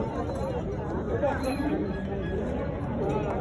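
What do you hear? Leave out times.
Spectators in a crowd chattering, many voices talking over one another at once.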